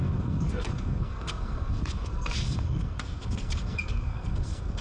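Tennis rally: a racket serve struck about half a second in, then a run of sharp pops from racket strikes and ball bounces roughly every half second to second, over a steady low rumble.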